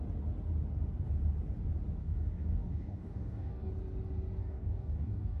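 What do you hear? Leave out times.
Road traffic.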